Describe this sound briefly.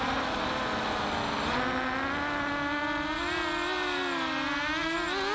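XHover MXP230 FPV racing quadcopter's brushless motors and propellers whining, the pitch rising and falling as the throttle changes.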